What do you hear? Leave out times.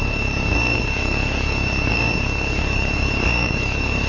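Cabin noise of a Cessna 162 Skycatcher in flight: the Continental O-200 engine and propeller running steadily.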